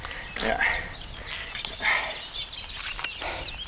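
Wind rumbling on the microphone, with a brief spoken "ja" near the start and a few short rustles after it.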